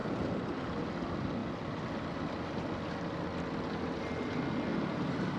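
Steady hum of a boat's motor mixed with wind on the microphone and water noise.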